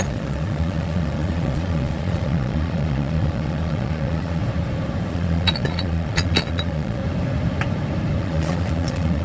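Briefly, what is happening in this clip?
Steady low hum of a kitchen fan running over the stove.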